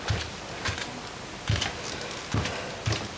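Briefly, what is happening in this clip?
Kitchen paper being dabbed onto a card lying on a cutting mat, soaking up wet paint splatters. A soft papery rustle comes first.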